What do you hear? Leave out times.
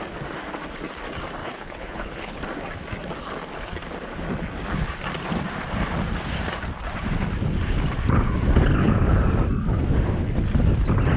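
Wind buffeting the microphone of a ski camera, over the hiss of skis sliding on groomed snow.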